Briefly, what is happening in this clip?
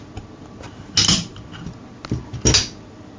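Handling noise at a workbench.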